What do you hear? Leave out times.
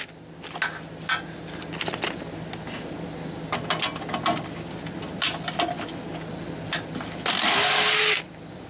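Hand tools on the steel frame of a camper: irregular metal clicks and clinks as a wrench works at the mounting bolts of an old stabilizer jack to remove it.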